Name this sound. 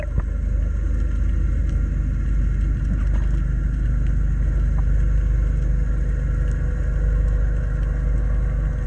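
boat engine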